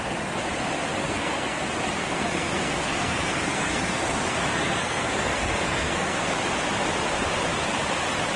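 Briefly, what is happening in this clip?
Waterfall cascading over sandstone rocks: a steady rush of falling water.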